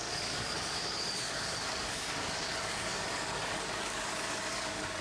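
Steady road and engine noise inside a car driving slowly on a wet street, with a faint steady hum.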